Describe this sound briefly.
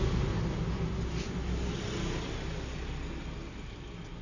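A motor vehicle passing by.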